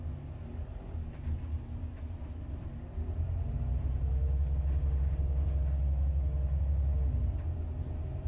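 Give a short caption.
Inside the cabin of an Irisbus Citelis 12 city bus: its Iveco Cursor 8 six-cylinder diesel drones low, rising and falling in pitch as the bus pulls away and eases off several times.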